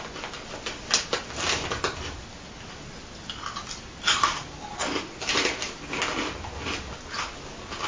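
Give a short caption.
Crunchy Cheetos being bitten and chewed close to the microphone.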